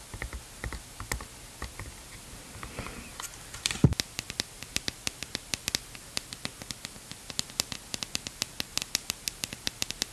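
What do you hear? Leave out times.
Fingernails tapping and scratching on the hard plastic frame and silicone skirt of a swim mask, in rapid irregular taps.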